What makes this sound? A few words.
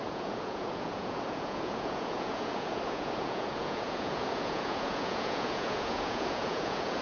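ocean surf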